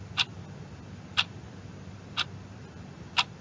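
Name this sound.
clock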